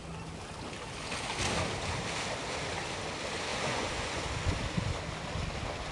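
Sea washing against the rocks, a steady rush of surf, with wind buffeting the microphone. The rush grows louder about a second in.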